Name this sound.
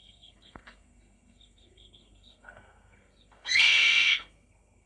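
budgie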